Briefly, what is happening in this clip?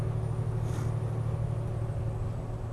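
Steady engine and road noise of a vehicle cruising at highway speed, heard from inside the cabin: an even low hum with no change in pitch or level.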